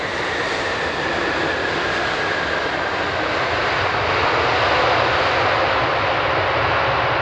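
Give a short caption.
Japan Airlines Boeing 787 jet airliner landing and rolling past, its engine roar growing steadily louder, with a whine that slides down in pitch as it goes by.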